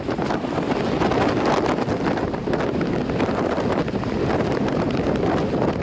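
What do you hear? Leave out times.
Wind buffeting the microphone and water rushing past the hulls of a Searunner trimaran sailing fast close-hauled in a breeze.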